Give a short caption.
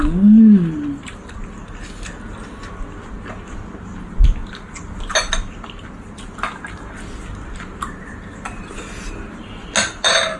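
Close-up eating sounds: chewing a mouthful of raw salmon and seaweed, with sharp clinks of a spoon and fork against the glass and dishes.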